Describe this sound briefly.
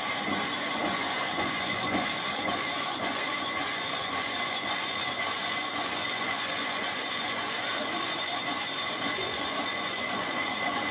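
Metal lathe turning a cast brake drum, the cutting tool machining its inner bore with a steady high-pitched ringing tone over the machine's running noise.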